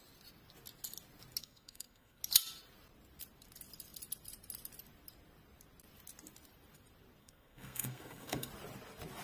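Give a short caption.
Clear plastic wrapping crinkling and tearing as it is pulled off metal bag hardware on a yarn spool, in two spells of rustling.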